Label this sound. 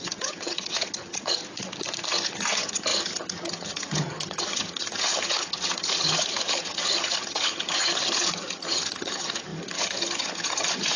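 plastic wrapper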